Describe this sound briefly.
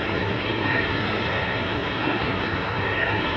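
BAC One-Eleven airliner on final approach, its Rolls-Royce Spey jet engines running with a steady rushing noise and several high whining tones that slowly fall in pitch.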